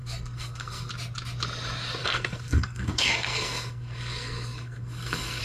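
A rubber handlebar grip being forced onto a mini bike handlebar slicked with Windex. It makes small clicks and taps, then several short bursts of hissing and squishing as the grip slides and air escapes.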